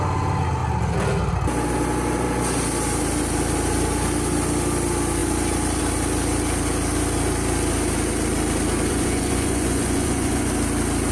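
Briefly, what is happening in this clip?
Wood-Mizer LT35HD band sawmill running steadily while its band blade saws through a red oak log.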